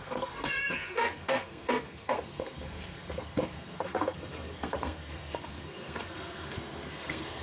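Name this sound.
plastic housing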